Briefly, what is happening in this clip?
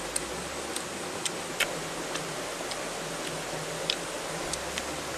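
Eating sounds from grilled stingray being chewed and picked apart by hand.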